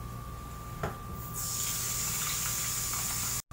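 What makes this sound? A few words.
water tap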